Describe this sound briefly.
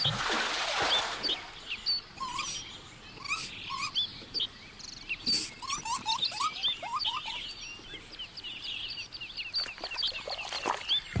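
Woodland songbird chorus: many small birds chirping and trilling in quick, overlapping high calls.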